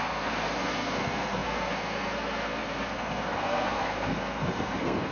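Caterpillar 977K track loader's diesel engine running steadily as the machine creeps along the trailer deck.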